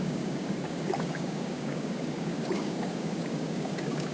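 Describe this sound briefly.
Steady low outdoor noise of calm water and light wind at a rocky shoreline.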